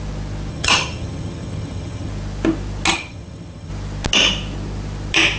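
Plastic two-way light switches clicking as they are flipped back and forth. There is a sharp click roughly every second, one of them a quick double click.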